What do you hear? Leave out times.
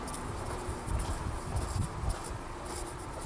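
Soft, irregular footsteps and light rustling from a handheld recording device as someone walks, over a faint steady hum.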